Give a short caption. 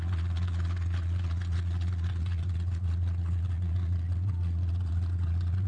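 Outboard boat motors idling at the dock, a loud steady low hum.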